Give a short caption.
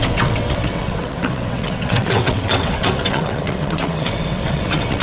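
Foton crawler excavator's diesel engine running steadily while it digs and scrapes soil.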